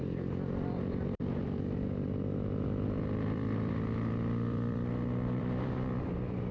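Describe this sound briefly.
Honda Grom's 125 cc single-cylinder four-stroke engine heard on board while riding. Its pitch rises and falls with the throttle and gear changes.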